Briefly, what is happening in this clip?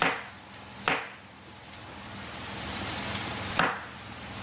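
Cleaver-style kitchen knife chopping okra on a wooden cutting board.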